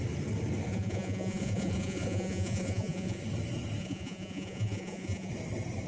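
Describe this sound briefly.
Greater Anglia Class 720 Aventra electric multiple unit moving past along the platform: a high, steady electric whine from its traction equipment over the rumble of wheels on rail.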